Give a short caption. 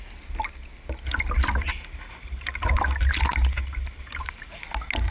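Water rushing and bubbling past a GoPro in its waterproof housing on a scuba board moving through lake water, over a steady low rumble.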